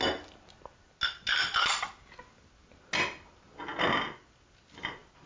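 Plates, bowls and utensils clinking and clattering as they are moved and set down on a kitchen counter: about five separate clatters, the loudest about one and a half seconds in.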